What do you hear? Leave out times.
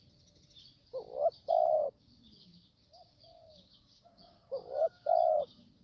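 Spotted doves cooing: repeated phrases of a few soft notes leading into a louder coo.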